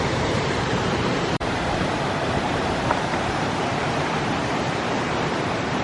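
River water rushing steadily over a low stone weir, with a brief dropout about one and a half seconds in.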